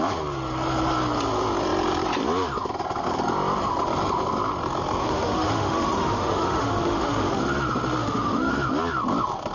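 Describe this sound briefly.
Honda CR250R single-cylinder two-stroke dirt bike engine running under load on a trail ride.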